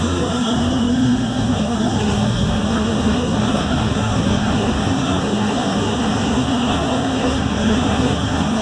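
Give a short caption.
Mitsubishi RVR Hyper Sports Gear R's turbocharged 4G63 four-cylinder, breathing through an RS*R cat-back and a 3-inch catless stainless downpipe, just after a cold start.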